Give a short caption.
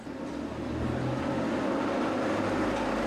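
A Konstal 105N-type tram runs along street-embedded track past the camera.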